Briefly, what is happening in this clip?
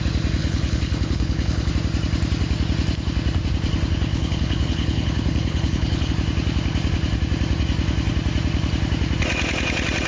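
Single-cylinder diesel engine of a walking tractor running steadily with a rapid, even firing beat, driving a water pump that is drawing down a pond.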